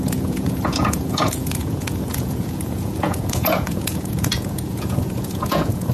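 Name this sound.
utensils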